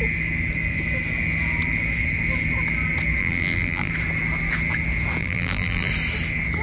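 Steady high-pitched insect drone from crickets or cicadas, with a steady low hum beneath, scattered faint clicks, and a short high hiss about five and a half seconds in.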